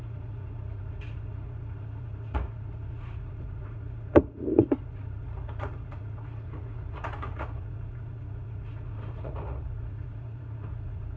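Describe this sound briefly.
Kitchen handling noises.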